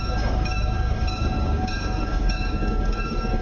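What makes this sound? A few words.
locomotive bell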